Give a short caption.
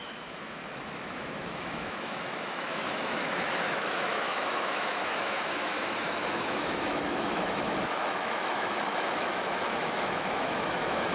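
A container freight train hauled by a class 363.5 electric locomotive passes through without stopping.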